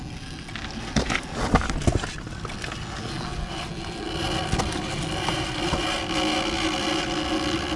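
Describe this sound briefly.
A radio-controlled truck running on its tyres.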